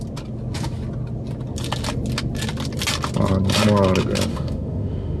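Baseball trading cards being flicked through by hand: a run of quick, crisp clicks as the cards slide and snap against each other, densest around one and a half to two and a half seconds in.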